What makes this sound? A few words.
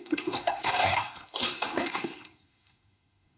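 makeup case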